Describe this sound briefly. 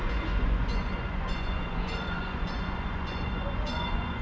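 Baltimore Light Rail train approaching the platform: a steady low rumble.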